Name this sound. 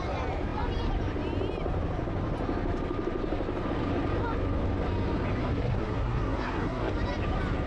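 helicopter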